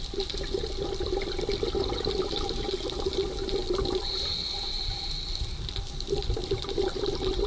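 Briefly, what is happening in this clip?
Scuba diver breathing through a regulator, heard underwater.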